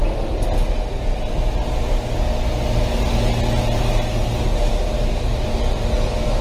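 School bus engine running hard under load, heard from inside the cab as a loud, steady drone, with a couple of brief clicks near the start.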